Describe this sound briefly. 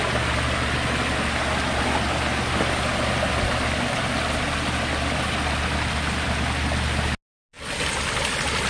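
Water splashing and trickling steadily from a landscaped garden water feature, spilling over rocks and out of bubbling urns and basins.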